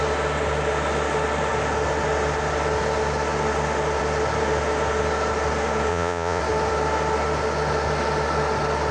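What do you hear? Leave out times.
Kubota- and Perkins-engined stand-on mini skid steers running side by side at full throttle while driving on their tracks. The sound is a steady engine drone with several steady high tones over it.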